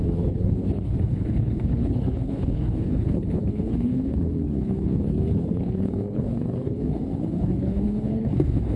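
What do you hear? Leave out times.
Motorcycle engines running hard and accelerating through the gears, the pitch climbing again and again and falling back at each shift.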